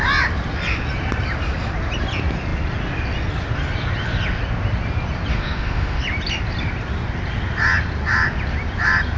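Crows cawing in short harsh calls, one near the start and four in quick succession near the end, with scattered chirps of smaller birds in between over a steady low background rumble. A single sharp click sounds about a second in.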